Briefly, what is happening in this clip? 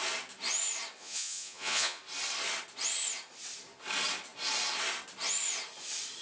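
A 1930s butane-fuelled generator engine running slowly, with a steady rhythmic chuffing beat. A high whistle rises and falls with some of the beats.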